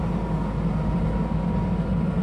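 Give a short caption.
Diesel engine of a JCB backhoe loader running steadily while digging into a hillside.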